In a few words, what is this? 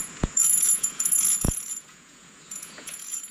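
fishing reel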